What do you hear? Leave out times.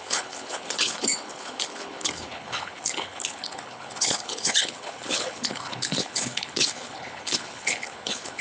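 Close-up mouth sounds of a person eating rice and curry by hand.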